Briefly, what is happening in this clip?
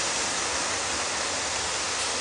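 Model train running on the layout's track.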